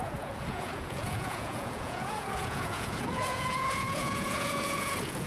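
Radio-controlled speedboat's motor whining at speed, its pitch rising and falling with the throttle, then held high and steady for a couple of seconds before dropping near the end, over a steady rush of noise.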